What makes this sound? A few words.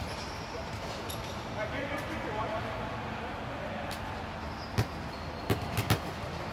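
ball bounce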